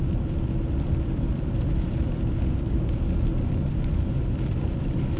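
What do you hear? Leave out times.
Steady drone of a car driving, heard inside the cabin: engine and tyre noise with a steady hum, and rain on the windshield.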